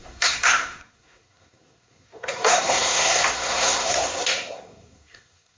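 Silver Reed knitting machine carriage pushed across the needle bed to knit a full row with all needles back in work: a faint, even sliding rasp lasting about two seconds, after two short clicks near the start.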